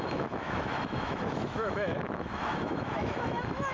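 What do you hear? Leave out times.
Class 66 diesel freight locomotive running: a steady, loud drone from its two-stroke EMD diesel engine.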